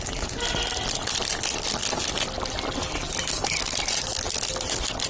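Thick chicken curry bubbling and spluttering in a pan, with the crinkle of a paper-foil spice packet as garam masala powder is shaken in. The crackle comes in irregular clusters.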